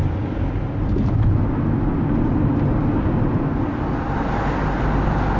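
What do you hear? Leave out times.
Steady engine and road rumble inside a moving Ford van's cabin.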